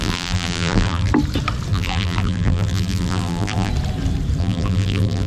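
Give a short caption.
Hands and legs splashing and sloshing in shallow muddy water.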